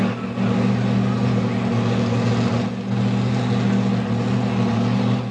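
Mini modified pulling tractor's engine running loudly at a steady speed while hooked to the sled, waiting to launch, with three short dips in its sound.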